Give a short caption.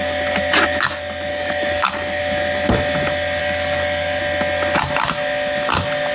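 Hard plastic car armrest parts being handled and turned over on a wooden table: scattered clicks and knocks of plastic on plastic and wood, over a steady background hum.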